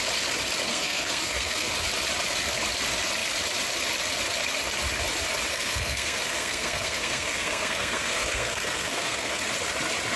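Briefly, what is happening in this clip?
A rain-swollen stream steadily rushing and splashing over rocks and small stone weirs.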